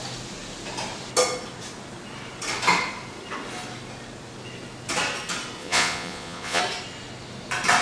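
Stainless steel tumblers and plates clinking as they are set into a wire dish rack. About seven sharp metallic clinks, roughly one a second, each with a short ring.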